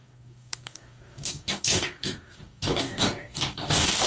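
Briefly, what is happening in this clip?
Framed glass shower door being handled and opened: a quick run of clicks and rattles from its metal frame.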